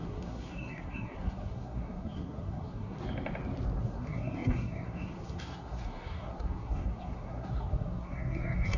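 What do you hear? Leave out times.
Handling sounds of gloved hands fitting a fuel filter and spring clip onto a chainsaw fuel line: scattered small clicks and rubbing over a low, uneven rumble.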